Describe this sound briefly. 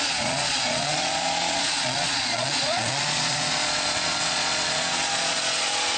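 Two-stroke petrol hedge trimmer engine running at high revs while trimming a hedge, its pitch dipping and recovering several times as the throttle is eased and squeezed and the blades cut.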